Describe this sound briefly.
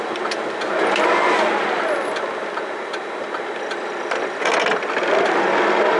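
Road vehicles driving past with engines running, their pitch slowly rising and falling as they go by. Scattered clicks and knocks.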